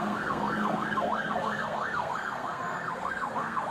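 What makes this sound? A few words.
siren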